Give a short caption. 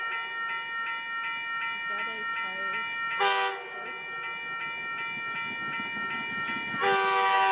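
Grade-crossing bell ringing steadily while an MBTA commuter rail train sounds its horn.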